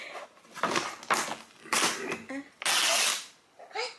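The paper-and-plastic lid of a giant instant yakisoba tub being peeled back: several short crinkly rasps, then a longer, louder tearing rasp about three seconds in.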